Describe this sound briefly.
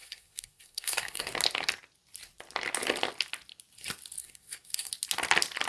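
Clear slime packed with orange jelly balls (Monggle Factory grapefruit candy ball slime) being squeezed, folded and stretched by hand.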